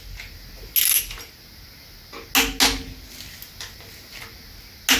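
Torque wrench clicking as the camshaft retainer plate bolts on a Pontiac V8 block are tightened to 20 ft-lb: five sharp metallic clicks, two of them in quick pairs, each with a brief ring.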